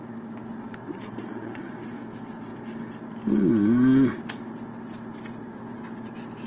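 Folded paper origami units being handled and slotted together, with faint scattered paper clicks over a steady low hum. About three and a half seconds in, a man gives a short hummed 'mmm', dipping then rising in pitch.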